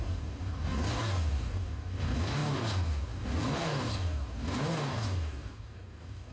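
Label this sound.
motorcycle engine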